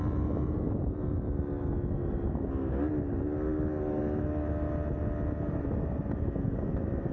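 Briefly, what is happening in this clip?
Kawasaki Ninja 250R's parallel-twin engine heard from the rider's seat while riding, holding a steady pitch for stretches, dipping sharply a few times and climbing again as the throttle is rolled on.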